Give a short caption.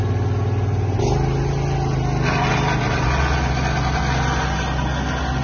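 Asphalt paving machinery running together: the engines of a small ride-on double-drum roller, a plate compactor and the paver make a steady drone.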